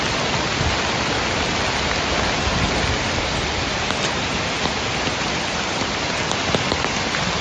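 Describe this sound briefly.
Steady rain falling.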